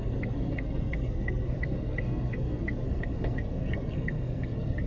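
A car's warning chime repeating quickly, about three short high beeps a second, over the steady low hum of the car's engine idling.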